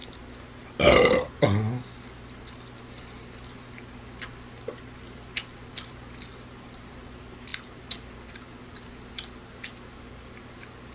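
A man burps loudly about half a second in, in two quick pushes. Then he drinks from a glass of beer, with faint swallowing clicks every second or so.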